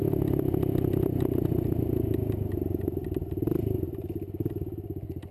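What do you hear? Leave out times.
Kawasaki KLX110 mini dirt bike's small four-stroke single-cylinder engine running under load.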